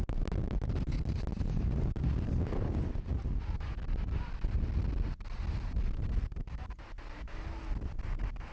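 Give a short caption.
Wind buffeting the camera's microphone: a loud, uneven low rumble that comes in gusts.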